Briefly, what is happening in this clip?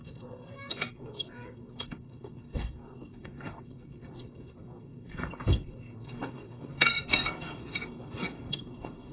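A person eating a KFC meal close to the microphone: quiet chewing and small clicks.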